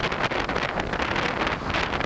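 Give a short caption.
Steady rush of wind over the onboard camera's microphone on a Talon FPV model plane in flight, loud and unbroken.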